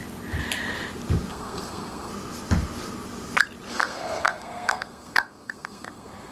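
A run of five sharp tongue clicks, about two a second, starting a little past halfway through, followed by a couple of fainter clicks.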